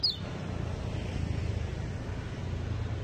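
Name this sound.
white-eye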